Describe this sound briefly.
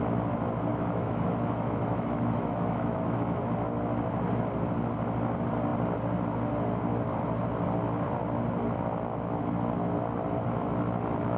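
Ilyushin Il-14's right-hand Shvetsov ASh-82T 14-cylinder radial engine and propeller running steadily on a ground run. The run is a check after the engine's oil cooler was replaced.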